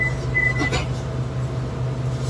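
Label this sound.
door beeper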